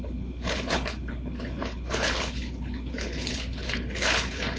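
Plastic zip-top freezer bag being pressed shut along its zipper seal, with a few short crinkles and rustles of the plastic.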